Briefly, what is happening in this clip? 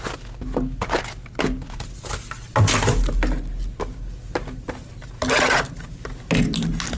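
Foil trading-card packs and card boxes being torn open by hand, wrappers crinkling and crackling irregularly, with a few sharp knocks as boxes and packs are set down on the table.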